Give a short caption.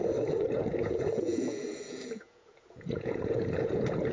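Scuba diver breathing through a regulator, heard underwater through a camera housing.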